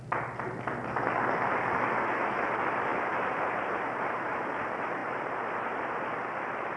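Large audience applauding: a few separate claps about half a second in, building within a second into a steady, dense wash of clapping.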